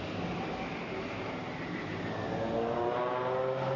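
Car engines and exhausts running in a concrete parking garage as cars drive out; about three seconds in, one engine revs up, its pitch rising.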